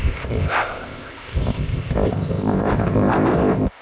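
Tractor engine running under gusty wind buffeting the microphone while the loader lowers the auger; the sound cuts off suddenly near the end.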